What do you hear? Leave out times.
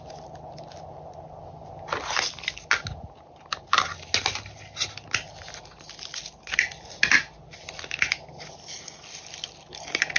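Hands squeezing, folding and stretching fluffy slime, giving irregular crackly pops and tearing sounds.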